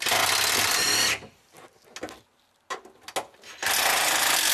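Cordless power driver running fasteners in, in two runs of about a second each, the first shortly after the start and the second near the end, with small handling clicks between.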